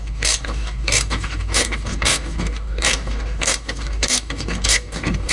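Socket ratchet clicking in short runs on each return stroke, a little under twice a second, as it loosens and runs off an 11 mm nylon locking nut.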